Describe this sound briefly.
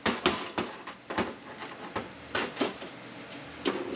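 Irregular metal clinks and knocks of Honda BOYA automatic transmission parts and hand tools being handled during teardown.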